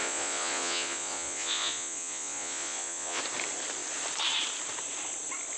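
Steady high-pitched insect chorus of the swamp forest, with a few brief rustles and knocks from close by; the loudest comes about four and a half seconds in.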